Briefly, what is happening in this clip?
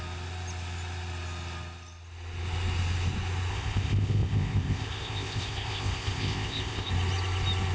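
New Holland T6.130 tractor's diesel engine running steadily under load while pulling a Baldan 24-disc offset disc harrow through the soil.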